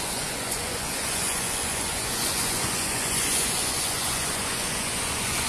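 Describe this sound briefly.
Floodwater rushing along a swollen river and pouring through the open spillway gates of a dam.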